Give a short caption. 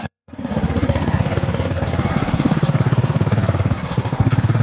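Honda Dream motorcycle's small four-stroke engine running as it rides slowly.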